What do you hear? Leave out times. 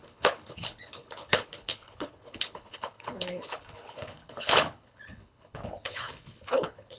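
Hands opening a small cardboard box of lip balms and the packaging inside it: irregular crinkling, tearing and clicking, with a few brief murmured voice sounds.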